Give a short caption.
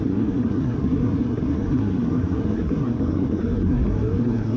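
Steady low rumbling noise of storm wind heard from inside a car cabin.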